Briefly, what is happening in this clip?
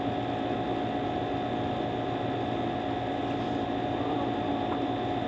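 Steady room hum and hiss with a few constant tones, like a fan or electrical hum, unchanging throughout.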